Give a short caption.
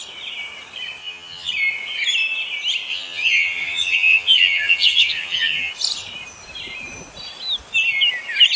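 Many small birds chirping and chattering together, their calls overlapping without pause. Two brief low rumbles come up under them.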